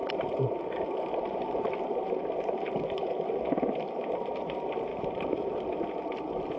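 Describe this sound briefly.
Muffled underwater ambience while snorkeling.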